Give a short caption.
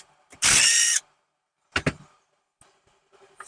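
Cordless driver with a socket spinning out connecting-rod bolts.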